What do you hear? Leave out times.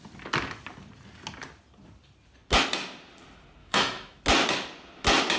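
Hammer blows on an office chair's gas-lift cylinder and plastic five-star base, knocking out the failed cylinder.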